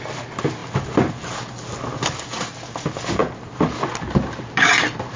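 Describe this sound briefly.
Cardboard Panini Contenders card boxes being handled and shifted on a desk: scattered light taps and knocks.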